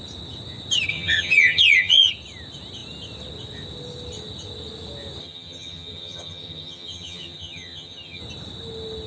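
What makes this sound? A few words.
songbird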